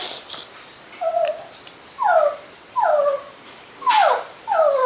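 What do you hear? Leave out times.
Poodle puppy whining.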